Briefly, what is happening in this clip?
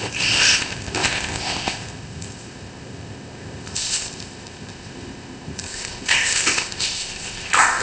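Crinkling and a sharp snap as a wafer box is handled.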